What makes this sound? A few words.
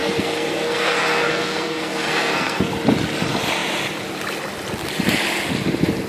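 wind and waves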